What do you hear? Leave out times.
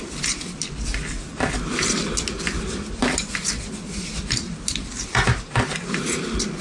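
Knitting needles clicking faintly and irregularly as stitches are purled, with soft rustling of wool yarn between the clicks.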